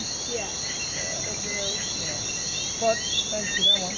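Steady, high-pitched chorus of crickets or other insects, with short chirps repeating over it.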